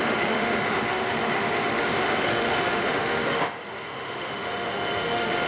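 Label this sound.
diesel locomotive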